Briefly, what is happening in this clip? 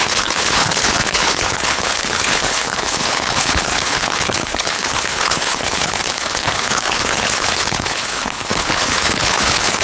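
Heavy rain falling, many separate drop hits standing out as sharp ticks in a steady hiss.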